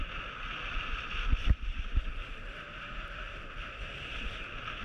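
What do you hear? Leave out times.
Wind buffeting an action camera's microphone during a fast ski descent, with the steady hiss of skis sliding and scraping over packed snow.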